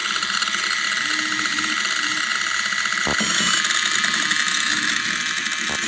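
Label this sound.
gear motor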